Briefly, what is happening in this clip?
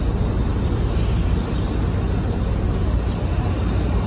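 Steady low rumble of outdoor background noise, with a few faint scattered ticks higher up.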